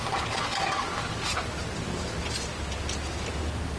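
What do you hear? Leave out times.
Light scattered ticks and small metallic clicks of a micro screwdriver and a tiny screw working into a Shimano Corsair 400 baitcasting reel.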